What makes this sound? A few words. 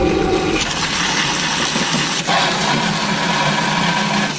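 hose spray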